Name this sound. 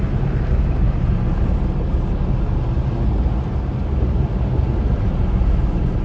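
car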